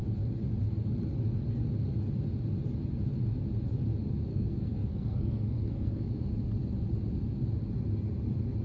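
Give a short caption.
Steady low cabin rumble of an Airbus A330-300 in descent: engine and airflow noise heard from inside the cabin at a window seat over the wing.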